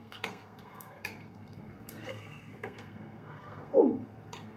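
Light clicks and taps of chopsticks against a dish while eating noodles. About four seconds in comes one short call that slides down in pitch; it is the loudest sound.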